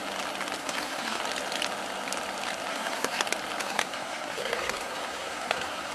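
Steady rain, with scattered drops ticking on the nylon tent fly.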